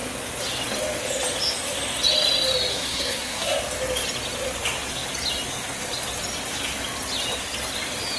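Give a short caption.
Birdsong.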